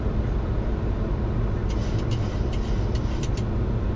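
Steady rush of airflow and jet engine noise inside a Boeing 737-900 cockpit in flight, with a brief run of light clicks about two seconds in.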